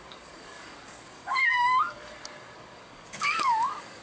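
A kitten meowing twice, two short calls about two seconds apart.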